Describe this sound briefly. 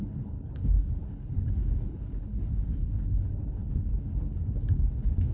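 Steady low rumble of a car's road and engine noise heard from inside the cabin while driving on wet pavement.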